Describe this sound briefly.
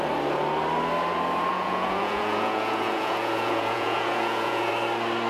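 Stihl BR700 backpack leaf blower's two-stroke engine running hard with a rush of air.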